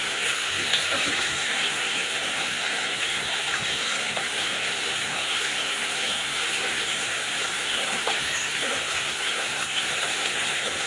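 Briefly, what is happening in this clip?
Shallow stream running over rocks: a steady rush and trickle of water.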